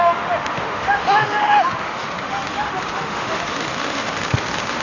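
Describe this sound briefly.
Footballers' short shouts and calls across the pitch, scattered over steady background noise.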